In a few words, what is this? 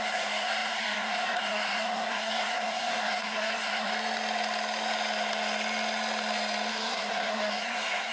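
model engine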